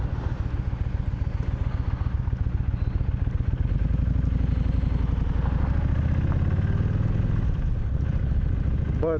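Kawasaki Vulcan cruiser motorcycle engine running at low revs, then rising in pitch through the middle as the bike accelerates, and easing back to a steady run near the end.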